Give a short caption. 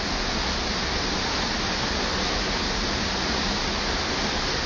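Steady rushing of wind and sea heard from a cruise ship's balcony, an even hiss with no breaks, over a low, unsteady rumble of wind buffeting the microphone.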